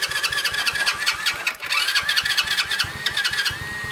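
Coolster 125cc ATV's single-cylinder four-stroke engine cranking over on its electric starter: a rapid, even chugging with a wavering whine above it, as the engine is being started.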